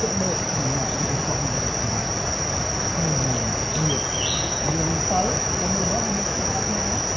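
Steady, unbroken high-pitched drone of tropical forest insects.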